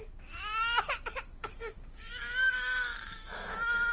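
Young child crying: a rising wail about half a second in, short broken sobs, then a long held cry and another wail starting near the end.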